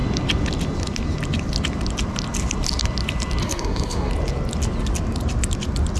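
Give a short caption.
A cat licking and lapping paste from a lickable treat tube: a fast, irregular run of small wet licking clicks over a steady low rumble.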